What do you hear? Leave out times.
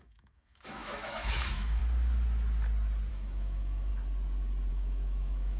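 A 1990 Chevrolet S10's four-cylinder engine being started with the key: a few clicks.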